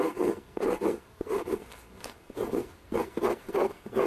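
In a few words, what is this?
pencil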